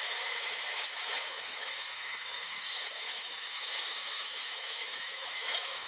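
Benchtop power saw running steadily while its blade cuts a curved part out of thin white plastic sheet, a steady high whine over an even hiss.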